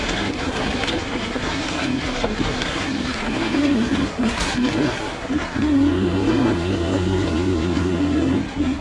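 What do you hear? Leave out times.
Beta 300RR two-stroke dirt bike engine under way on a trail.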